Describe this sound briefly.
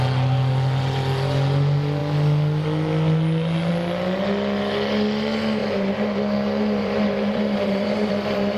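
Dodge Ram pickup's engine at full throttle pulling a sled.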